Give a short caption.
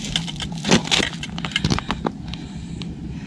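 Handling of a wooden ice-fishing tip-up at the hole.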